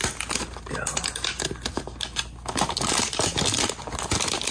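Cardboard Pokémon mystery box being pulled open by hand: a run of sharp clicks and scrapes of card and packaging, growing denser and louder about three seconds in.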